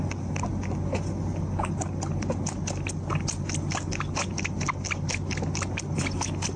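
Tabby cat suckling milk from a baby bottle: quick, regular sucking clicks, about five a second, over a steady low hum.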